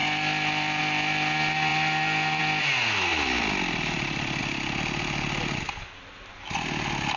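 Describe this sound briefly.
Maruyama GKB2006 brush cutter's 26cc two-stroke engine being test-run.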